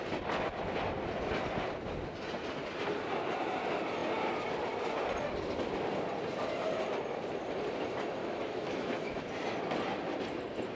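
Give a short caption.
Covered hopper cars of a freight train rolling past, steel wheels clicking over rail joints over a steady rolling noise.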